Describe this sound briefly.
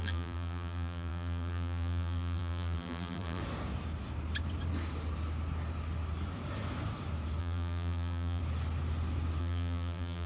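Steady low hum, with a few faint sharp clicks that fit cats crunching dry kibble.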